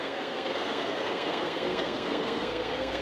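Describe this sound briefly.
Mixer machinery on a Western Star 4900XD feed truck running: a steady, dense metallic rattle and clatter.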